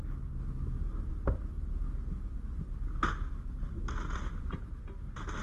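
Knocks, scrapes and rattles of a firefighter's gear and long hand tool as he walks, with one sharp knock about halfway through, over a low steady hum.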